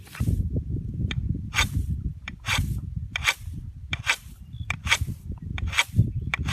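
Repeated scraping or rubbing strokes, about one a second, over a low rumble.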